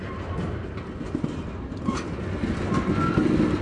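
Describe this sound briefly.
Class 03 diesel shunter D2112 running steadily as it hauls a rake of empty wagons.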